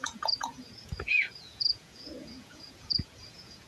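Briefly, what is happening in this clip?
Outdoor chirping.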